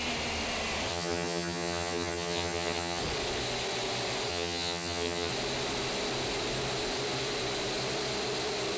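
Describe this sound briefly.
Small drone's electric motors and propellers whining loudly and without a break, heard close up from the drone itself, the pitch drifting up and down as it manoeuvres.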